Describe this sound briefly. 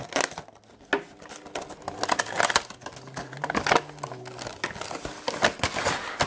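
Thin clear plastic packaging, a box and its moulded insert tray, handled by hand: repeated crinkling, clicking and tapping as the plastic is moved and flexed.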